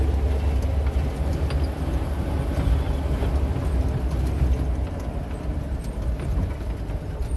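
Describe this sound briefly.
Off-road jeep heard from inside the cabin while driving a rough dirt track: a steady low engine and road rumble.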